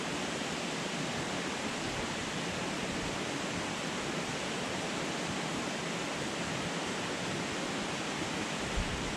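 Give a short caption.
Steady rushing outdoor background noise, even and without distinct events.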